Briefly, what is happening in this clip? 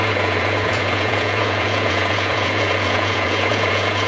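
Milling machine spindle running steadily while a drill bit bores a hole in a metal crank web blank clamped in the vise.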